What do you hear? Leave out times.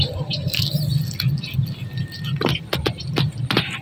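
Kittens chewing on a fish.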